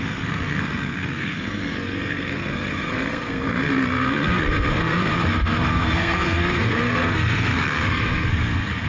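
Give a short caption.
Motocross bike engine, heard from a camera mounted on the bike, revving up and down over and over as the rider accelerates and backs off around the dirt track.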